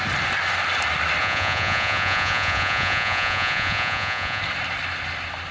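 Tractors pulling 4AG DV950 and DV980M offset disc harrows through soil: a steady low engine drone under the mechanical clatter and hiss of the disc gangs working the ground, fading out over the last couple of seconds.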